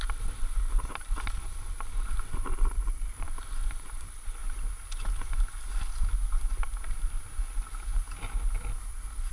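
Wind and motion buffeting the microphone as a low, uneven rumble while skiing, with scattered light clicks and scrapes of skis on snow.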